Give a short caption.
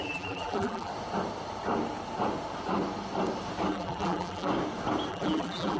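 Steam locomotive working away.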